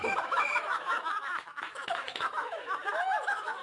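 A group of young men laughing loudly together, several voices overlapping, with a cricket chirping in rapid pulses during the first second.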